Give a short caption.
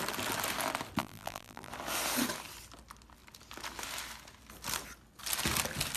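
Packing material being unwrapped by hand: paper and plastic wrapping crinkling and rustling in bursts with short pauses.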